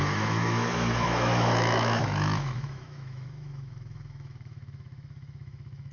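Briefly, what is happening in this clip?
Quad (ATV) engine revved hard in four bursts during a burnout, with a wide hiss of spinning tyres in each.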